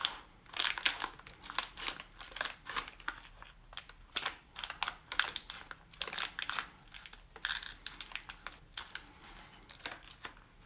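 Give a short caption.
Packaging crinkling and rustling as it is handled by hand during an unboxing. It comes in two spells of dense crackling, with a short lull between them.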